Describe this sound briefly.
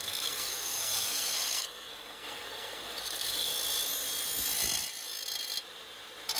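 Electric chop saw with a 14-inch diamond-coated blade coming up to speed, its whine rising.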